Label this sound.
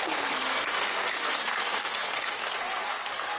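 applause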